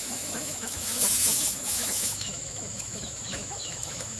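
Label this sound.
rice husks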